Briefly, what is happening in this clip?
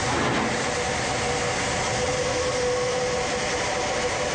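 Jet engines and rushing air inside a Su-25 attack jet's cockpit, a loud, steady noise with a few held tones. A high whine sits over it in the first part, and the sound shifts abruptly a few times as the footage cuts between flights.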